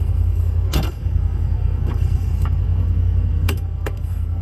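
Utility side-by-side (UTV) engine idling steadily, heard from inside the cab, with a few short sharp knocks, the loudest about a second in.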